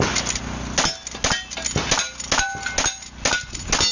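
A rapid string of rifle shots, one every half second or less, many followed by the ring of a hit steel target.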